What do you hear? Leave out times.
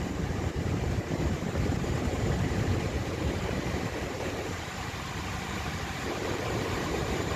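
Cantika Express fast passenger boat under way at speed: a steady, loud drone of its engines mixed with the rush of water and spray along the hull.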